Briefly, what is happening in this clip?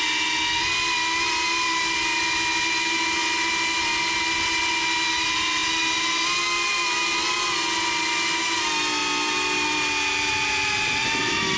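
Small FPV quadcopter's electric motors and propellers whining, the pitch wavering with throttle.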